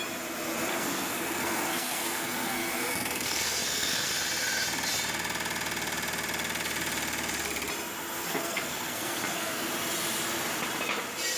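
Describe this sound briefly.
Loud, continuous din of running machinery in an auto-parts factory: a dense noise with several steady hums and whines layered through it.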